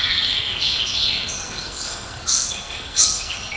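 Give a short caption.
Several songbirds singing and calling over one another in a woodland chorus: many short, quick, rising and falling phrases, with a few sharp clicks in the later part.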